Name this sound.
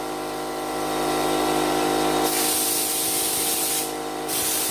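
spray gun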